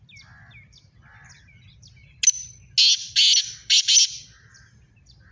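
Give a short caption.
Black francolin calling.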